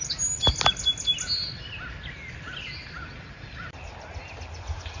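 Small birds chirping in a series of short repeated notes, over a steady low rumble; two sharp clicks about half a second in.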